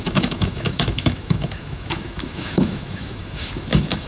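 Precision screwdriver working the screw of a small PCB screw terminal block: a few sharp, scattered clicks and ticks of metal on metal and plastic.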